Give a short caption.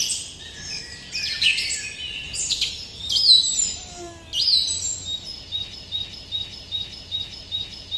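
Birds chirping.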